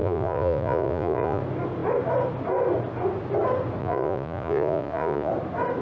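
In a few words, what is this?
dog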